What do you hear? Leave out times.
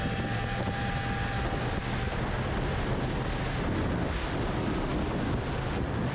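1975 Arctic Cat Panther 440 snowmobile's two-stroke engine running at a steady cruising speed under way, heard from on the machine.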